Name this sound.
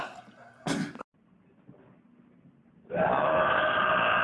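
burp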